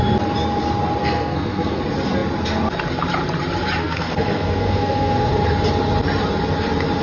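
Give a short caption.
Steady rumbling noise with a constant thin whine, as from a busy stove or kitchen machinery. Over it come scattered taps and scrapes of a metal scraper on a large iron kadhai of simmering milk as the cream layers for lachhe wali rabri are scraped and gathered.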